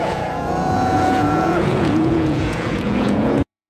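Sports car engines revving hard, their pitch climbing and falling. The sound drops out completely about three and a half seconds in, then a car's engine revs up sharply again.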